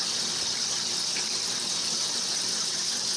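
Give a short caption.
Aquarium air stone bubbling steadily, a constant watery hiss, with a faint low hum underneath.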